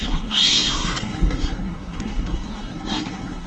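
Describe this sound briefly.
Spinning fishing reel being cranked in several short rasping bursts as line is wound in, over a steady low rumble of wind on the microphone.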